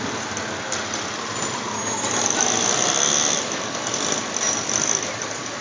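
Tram passing close by: a steady rolling rumble of wheels on rails, with a high whine in the middle and a lower tone that falls in pitch as it goes by.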